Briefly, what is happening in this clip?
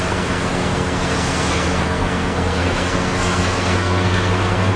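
A diesel engine running steadily with a low, even hum.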